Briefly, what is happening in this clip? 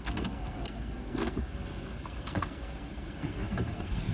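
Inside a stopped car: a steady low rumble with scattered sharp clicks and knocks, and a faint wavering whine that comes and goes.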